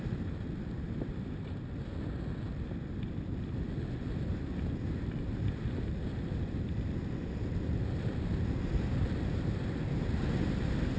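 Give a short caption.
Wind buffeting the microphone of a camera moving quickly along a gravel track.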